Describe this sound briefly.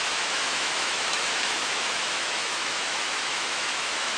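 A steady, even rushing noise that grows slowly louder.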